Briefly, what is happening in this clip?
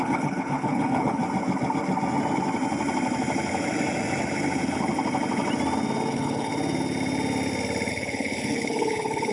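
Cordless Milwaukee Fuel drill spinning a glass hole saw bit that grinds steadily through the bottom of a glass wine bottle, with tap water running over the cut.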